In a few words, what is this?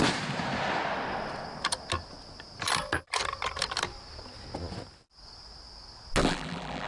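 rifle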